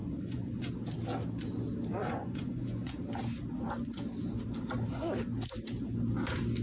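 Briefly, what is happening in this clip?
A black-capped lory's beak pecking and nibbling at an Oreo cookie on a stone countertop.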